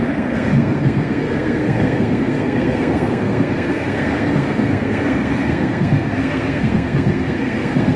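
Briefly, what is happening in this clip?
Freight train of container wagons rolling over a level crossing, wheels clattering over the rail joints.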